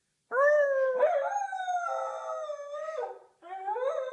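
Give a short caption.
A whippet howling: four long, slightly falling howls, each breaking off suddenly into silence mid-howl before she starts again.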